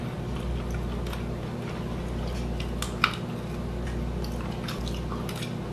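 Someone eating steamed clams and mussels with chopsticks: scattered light clicks of shells and chopsticks with chewing and sucking sounds, and one sharper click about three seconds in.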